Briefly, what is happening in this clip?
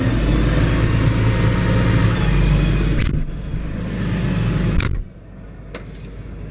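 Challenger MT765C rubber-track tractor engine running steadily under load while pulling a cultivator, with a deep hum.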